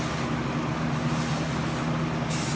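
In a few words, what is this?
spray can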